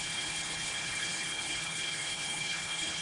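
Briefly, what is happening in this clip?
Radio-controlled scale model helicopter in flight, heard from inside its fuselage: the motor and rotor drive give a loud, steady whine with several high fixed tones over an even noise of rotor wash and air.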